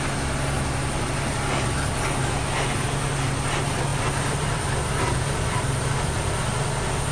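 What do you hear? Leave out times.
Truck's diesel engine running steadily as it drives, heard from inside the cab.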